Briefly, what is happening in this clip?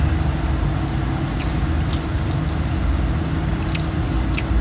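Steady low rumble and hum of a car's idling engine heard inside the cabin, with small scattered clicks of chewing and mouth sounds over it.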